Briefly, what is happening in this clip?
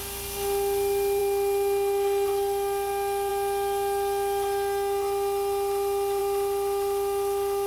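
A CNC router's high-speed ATC spindle whines steadily at about 24,000 rpm while a small milling cutter cuts aluminium, over a hiss of mist-coolant air.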